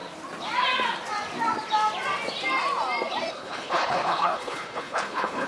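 Several children's voices chattering and calling at once, high and overlapping, with no clear words.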